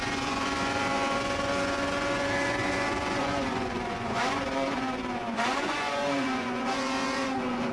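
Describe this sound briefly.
A stock Honda Civic EG6's four-cylinder engine, heard from inside the cabin, revving hard at full throttle.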